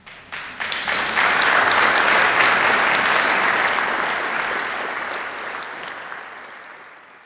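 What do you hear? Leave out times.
Audience applauding.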